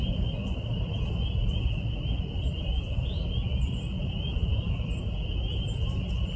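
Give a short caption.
Outdoor ambience: a steady, high-pitched chorus of calls with faint scattered chirps over it, and a constant low rumble underneath.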